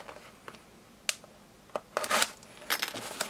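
A small cardboard mailer box being handled on a workbench: a sharp tap about a second in, then scraping and rustling of the cardboard as it is picked up and turned over in the hands.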